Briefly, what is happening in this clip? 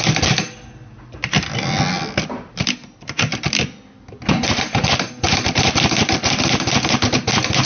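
Olivetti Lettera 32 portable manual typewriter being typed on.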